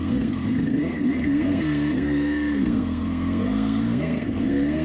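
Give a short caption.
Husqvarna TC 300 dirt bike's engine running under riding.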